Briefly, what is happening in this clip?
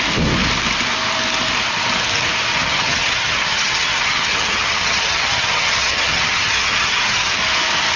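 HO scale model freight cars rolling past close by, their small metal wheels giving a steady rushing clatter on the track.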